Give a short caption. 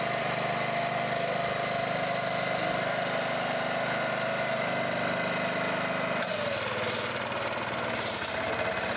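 Small engine on a BLOTTER water-removal machine, working as a mobile pump unit.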